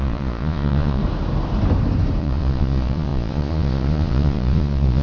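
Wind buffeting a GoPro Hero 6's microphone while travelling along a road, a steady, heavy low rumble with no clear engine note.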